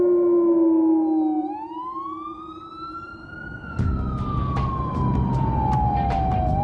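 A wolf's long steady howl that dies away under the slow wail of an emergency-vehicle siren, which climbs in pitch, falls slowly and starts to climb again. About three and a half seconds in, a low city traffic rumble with sharp knocks comes in suddenly.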